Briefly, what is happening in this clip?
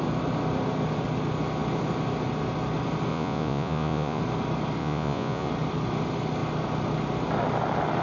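Steady drone of fire engines running at the scene.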